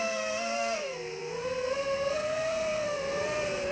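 FPV quadcopter's electric motors and propellers whining, several close pitches together, heard from the onboard camera. The pitch drops about a second in, then climbs back and wavers with the throttle.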